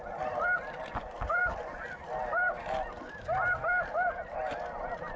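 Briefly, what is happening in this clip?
Snow goose calls: a steady stream of high, evenly repeated honks.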